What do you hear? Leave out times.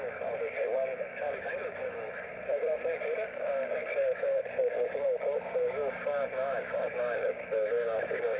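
Single-sideband voice traffic on the 40-metre band coming from a Yaesu FT-817's speaker: thin, narrow-band voices over a steady hiss.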